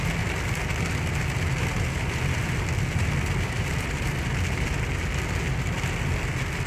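Heavy rain falling on a car's roof and windshield, heard from inside the cabin. Under it is the steady low rumble of the car's engine and tyres on the wet road.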